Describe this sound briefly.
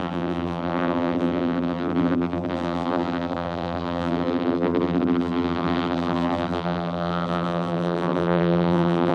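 North American SNJ-3 Texan's Pratt & Whitney R-1340 Wasp radial engine and propeller running at display power through aerobatics.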